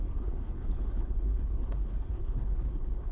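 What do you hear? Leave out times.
Vehicle driving slowly on a dirt and gravel road, heard from inside the cab: a steady low rumble of engine and tyres, with a few faint ticks.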